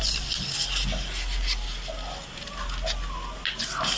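A sheet of paper being folded and pressed flat by hand on a table: faint rubbing and rustling with a few small clicks, one sharper tick a little after three and a half seconds in.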